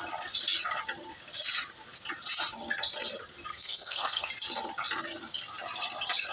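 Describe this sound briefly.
Water running and splashing in a kitchen sink.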